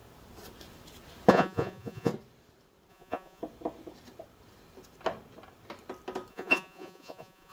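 A few sharp knocks of a hammer on a flat bar wedged under an engine valve cover about one and a half seconds in, then sparse faint clicks and scrapes of the bar against the cover. The cover is stuck on with RTV sealant and is being broken free.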